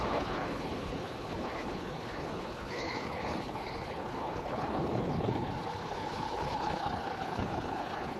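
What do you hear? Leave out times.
Go-kart engine running hard at speed, its high, steady note wavering slightly up and down as the kart takes the curves.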